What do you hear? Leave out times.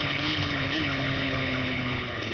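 KTM SX 105 two-stroke motocross bike engine revving up and down through the gears under hard riding, its pitch rising and falling again and again. Wind buffets the helmet microphone in frequent gusts.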